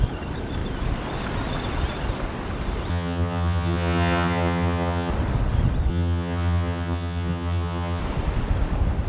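Wind buffeting the microphone over small waves washing onto a pebble beach, with one wave surging in louder about four seconds in.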